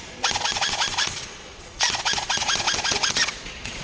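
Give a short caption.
Airsoft electric rifle (AEG) firing three short full-auto bursts, a rapid mechanical clatter of evenly spaced shots.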